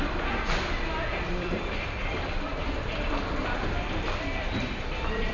10.09.2008 16:20
S + U Bahn Innsbrucker Platz, entry area, 1 coffee + muffin, noisy radio at the coffee stand.
10 September, ~16:00